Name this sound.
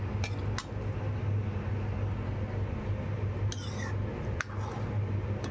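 spoon and pan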